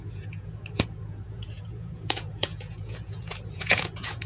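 Foil Pokémon booster-pack wrapper crinkling as it is handled: a series of sharp, separate crackles, the loudest about three and a half seconds in, over a steady low hum.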